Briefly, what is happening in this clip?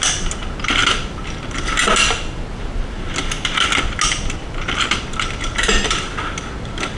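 Dillon SL 900 shotshell reloading press being worked by hand.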